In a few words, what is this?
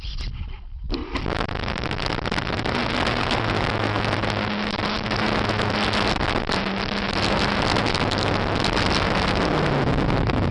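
model airplane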